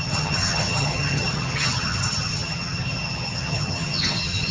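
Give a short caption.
Steady, high-pitched insect drone that runs on without a break, over a low background rumble. A few short high chirps and brief rustles break in now and then.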